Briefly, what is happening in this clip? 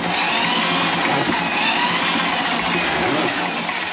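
Electric drain-cleaning machine running steadily with a constant hum while clearing a grease clog in the kitchen drain line.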